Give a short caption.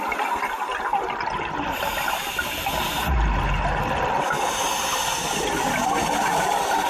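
Scuba diver breathing through a regulator underwater: short hissing inhalations alternating with gurgling, bubbling exhalations, several breaths in a row.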